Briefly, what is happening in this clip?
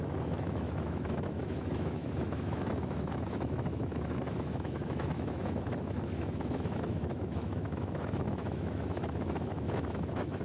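Diesel locomotive running light engine along the track: a steady low engine drone mixed with the clatter of its wheels on the rails, with a few faint knocks.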